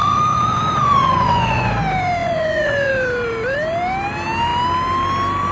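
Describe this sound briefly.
A police siren wailing in slow sweeps.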